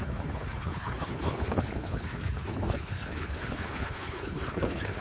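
Freight train tank cars rolling past at close range: a steady rumble of wheels on rail with scattered clicks as the wheels cross rail joints.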